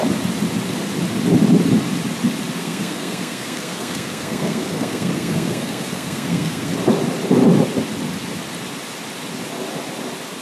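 Rain with a low rumble, heard from inside a bus driving through a rainstorm. The rumble swells louder about one and a half seconds in and again around six and a half to seven and a half seconds in.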